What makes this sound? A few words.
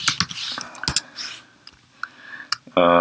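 computer keyboard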